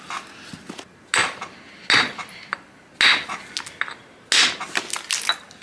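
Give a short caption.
Stone clinking and knocking on stone in about eight sharp, irregularly spaced strikes, some with a short scrape, as a basalt axe-head blank is worked with a hammerstone.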